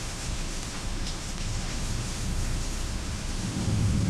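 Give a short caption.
Steady rain from a 1950s thunderstorm field recording, played back from a vinyl record.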